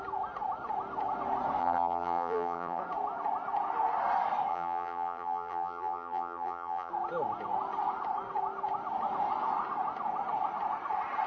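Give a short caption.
Police car siren sounding continuously in a fast, high warble from a stopped police vehicle.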